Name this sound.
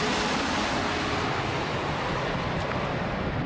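jet aircraft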